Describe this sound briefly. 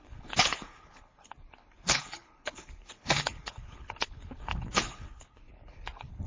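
Dead wood cracking and snapping.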